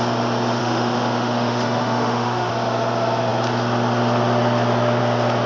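LG countertop microwave oven running mid-cook: a steady low hum over a hiss of fan noise.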